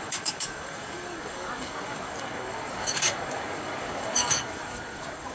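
Sharp clicks and clinks: three quick clicks about a third of a second in, a louder single click about three seconds in, and a brief ringing clink about four and a half seconds in, over a steady faint background.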